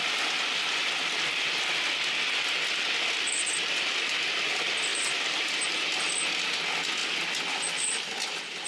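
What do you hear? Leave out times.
OO gauge model trains running on the layout's track with a steady rumble and light clicking. A rake of goods vans fades away.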